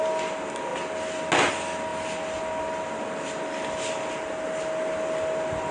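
A single sharp knock, the loudest thing here, about one and a half seconds in, over a steady high-pitched electrical hum.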